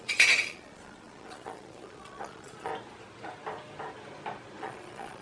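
A spatula stirring a watery curry in a nonstick kadai: a short louder splash-and-scrape about half a second in, then light regular scrapes and taps against the pan, about two or three a second.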